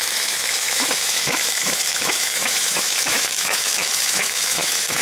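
Boneless chicken thighs sizzling as they sear in hot olive oil in a cast iron skillet: a steady hiss with irregular crackling pops.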